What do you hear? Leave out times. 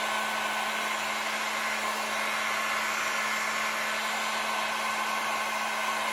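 Heat gun blowing steadily over wet poured resin, with a steady motor hum under the rush of air, working the white wave foam of a resin ocean piece.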